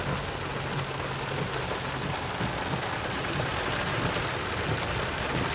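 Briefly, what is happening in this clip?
Renault car driving slowly on a wet dirt road in the rain, heard from inside the cabin: a steady low engine hum under a constant hiss of rain and wet tyres, with a few faint ticks.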